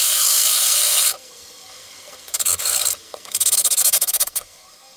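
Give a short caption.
Cordless drill with a 2¾-inch hole saw cutting through the boat's cabin wall.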